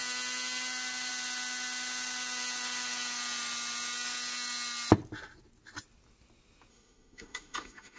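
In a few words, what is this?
rotary tool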